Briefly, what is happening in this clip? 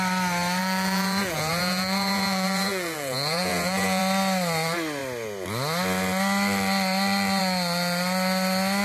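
Two-stroke New West chainsaw running at full throttle while cutting a coconut palm trunk, its pitch dipping and recovering again and again.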